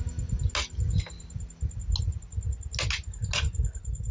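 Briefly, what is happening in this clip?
Metal spoon clicking against a white serving tray while scooping rice, a handful of sharp separate clicks over low handling noise.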